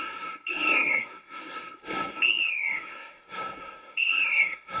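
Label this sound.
footsteps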